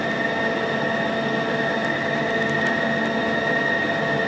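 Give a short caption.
Idle CNC lathe with its spindle stopped, running a steady hum with a high whine. A few faint keypad clicks stand out over it.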